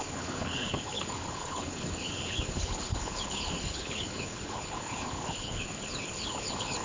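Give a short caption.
Bush ambience: a steady high-pitched insect drone.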